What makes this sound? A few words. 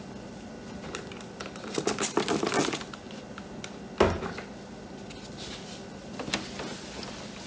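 cloth wiping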